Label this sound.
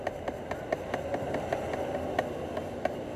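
brush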